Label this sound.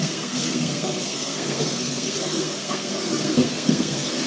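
water tap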